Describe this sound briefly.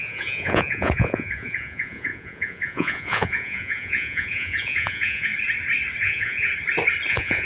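A steady chorus of insects with a fast, continuous high chirring trill. It is broken by a few sharp clicks and rustles from someone walking through undergrowth.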